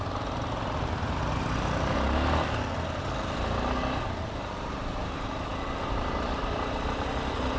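Road traffic: vehicle engines running steadily, with an engine note rising about two seconds in.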